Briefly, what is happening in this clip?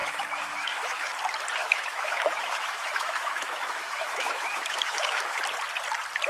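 River water running and babbling steadily.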